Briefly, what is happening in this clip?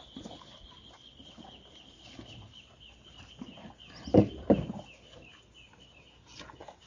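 Cattle eating from a plastic tub: soft, frequent chewing and knocking sounds.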